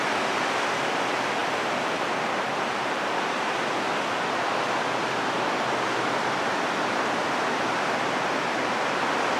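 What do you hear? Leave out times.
Ocean surf breaking, heard as a continuous, even wash of noise with no single wave standing out.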